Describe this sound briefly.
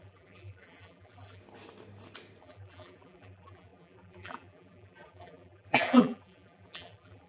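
Close-miked eating sounds: soft chewing and small mouth clicks as rice and prawns are eaten by hand.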